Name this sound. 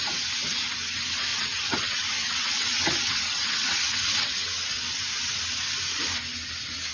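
frying food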